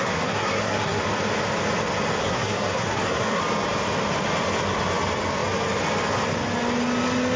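New Holland FR self-propelled forage harvester driving slowly past, its engine running steadily, with a slight rise in pitch near the end.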